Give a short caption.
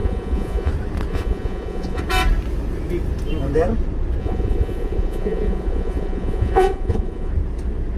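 Town street traffic: car and coach engines running and moving slowly past, with a car horn sounding.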